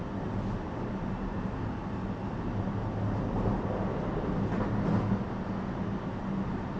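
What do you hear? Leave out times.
Running noise inside a JR West 321 series electric train car (Toshiba IGBT inverter drive): an even rumble of wheels on rail with a steady low hum that neither rises nor falls, and a few scattered sharp clicks.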